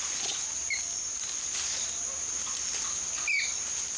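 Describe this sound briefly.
Tropical forest ambience.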